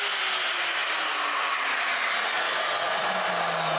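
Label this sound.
router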